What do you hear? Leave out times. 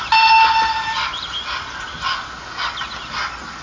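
Steam sound from a model locomotive's sound decoder.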